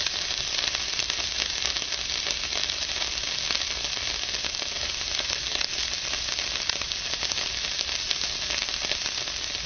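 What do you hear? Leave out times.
A red-hot nickel ball sizzling as it sears into a raw ribeye steak: a steady crackling hiss of the meat's surface, fat and juices boiling off, easing slowly.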